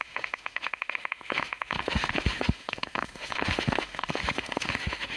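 Mountain bike ridden down a rough dirt trail: rapid clicking and rattling, with low thumps from about two seconds in as it goes over bumps.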